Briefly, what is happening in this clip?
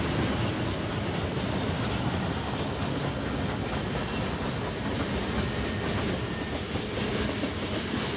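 Freight cars of a Canadian National mixed freight train rolling past, a steady loud rumble of steel wheels running on the rails.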